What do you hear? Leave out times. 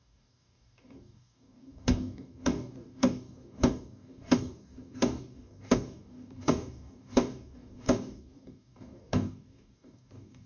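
Slide-hammer dent puller hooked onto a stud welded into the dented steel body panel of a 2002 Volkswagen Beetle.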